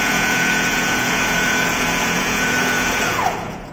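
Richpeace automatic template sewing machine stitching at full speed, its motor and needle drive running with a steady high whine. The whine falls in pitch and stops about three and a half seconds in as the machine comes to a halt.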